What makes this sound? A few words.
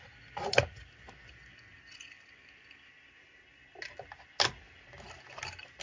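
lock and keys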